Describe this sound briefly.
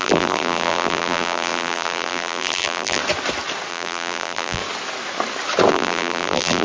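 Shovelfuls of gravel and stones dropping onto a metal sluice box's grizzly screen, clattering and scraping in irregular clusters, over the steady run of water through the sluice.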